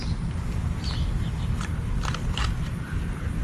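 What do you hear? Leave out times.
Outdoor ambience: a steady low rumble, with a few short high bird chirps early on and some scattered faint clicks.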